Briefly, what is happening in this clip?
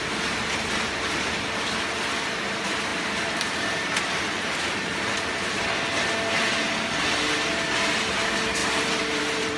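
Fully automatic horizontal hydraulic baling press running.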